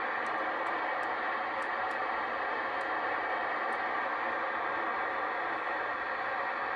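Steady hiss of static from a Kenwood 2-metre all-mode transceiver's speaker, tuned near the ISS voice downlink, with no voice coming through.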